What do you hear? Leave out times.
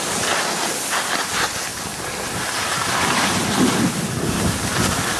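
Wind rushing over the microphone of a skier moving downhill, with the hiss and scrape of skis sliding on packed snow, rising and falling unevenly.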